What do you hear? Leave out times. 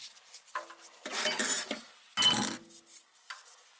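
Metal basket strainer cup being worked in a stainless steel kitchen sink drain, scraping and clinking against the steel drain body.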